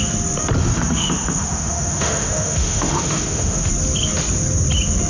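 Steady high-pitched chorus of insects, with a single knock about half a second in.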